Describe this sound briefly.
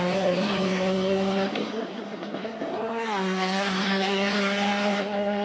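Touring race cars accelerating hard uphill through tight bends one after another. Each engine revs high and shifts up through the gears, with the pitch climbing and dropping at each shift, and the tyres squeal at times.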